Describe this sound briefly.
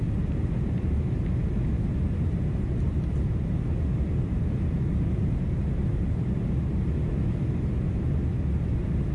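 Steady low roar of jet engines and rushing air heard inside an airliner cabin during the climb after take-off.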